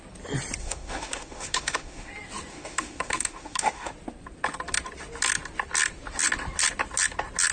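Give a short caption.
Ratchet wrench clicking as it is swung back and forth to undo a bolt on the EGR valve.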